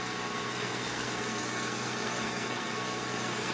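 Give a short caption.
TYM T264 compact tractor's diesel engine running steadily under load, driving a 5-foot PTO rotary tiller through wet, root-filled soil. It is a heavy load for a 24.8 horsepower tractor with about 20 horsepower at the PTO.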